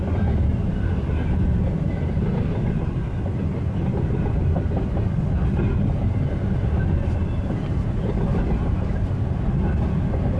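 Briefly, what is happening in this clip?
Freight train cars rolling past at steady speed: a continuous rumble of steel wheels on rail that stays even throughout.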